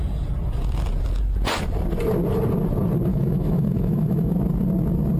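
A car collision heard from inside the dashcam car: one sharp crash about one and a half seconds in, in which the windscreen is cracked, followed by a steady low rumble.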